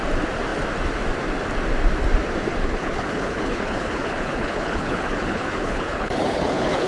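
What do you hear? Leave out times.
Steady rush of a fast-flowing river over shallow rapids, with wind buffeting the microphone now and then.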